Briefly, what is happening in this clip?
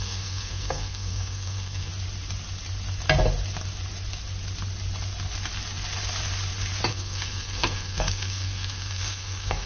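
Fried rice with carrot, prawns and egg sizzling steadily in a non-stick frying pan. A wooden spatula scrapes and taps the pan now and then, giving short clicks.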